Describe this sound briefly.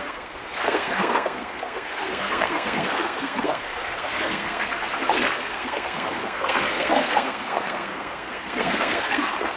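Small sea waves breaking and washing up a beach.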